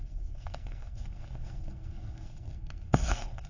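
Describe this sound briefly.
Fingers crushing and crumbling gym chalk topped with cornstarch in a tray of loose powder: soft crunching and crackling, with a few sharper snaps scattered through.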